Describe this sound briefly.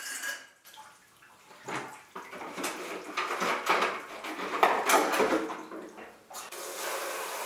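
Containers and tools clattering and knocking in a utility sink while glaze buckets are rinsed, with water splashing.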